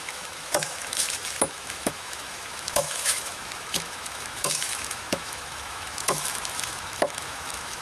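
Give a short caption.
Unsharpened CRKT Ma-Chete blade of 1075 steel chopping into a dead log.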